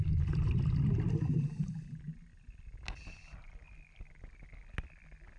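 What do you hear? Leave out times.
Scuba diver breathing through an Apeks regulator underwater.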